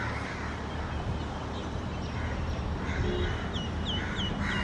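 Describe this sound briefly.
Crows cawing repeatedly over the steady low rumble of a WAG-7 electric locomotive and its container freight train approaching slowly.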